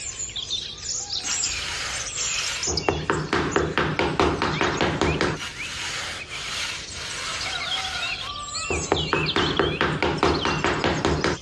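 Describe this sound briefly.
Birds calling: light twittering.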